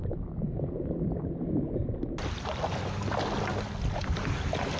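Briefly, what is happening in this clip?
Wind rumbling on the microphone over sea water lapping around a kayak, with small splashes.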